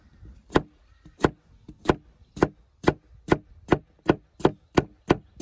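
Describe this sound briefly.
A blade chopping into wood, one sharp stroke at a time.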